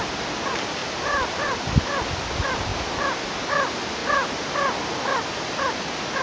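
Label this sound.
bird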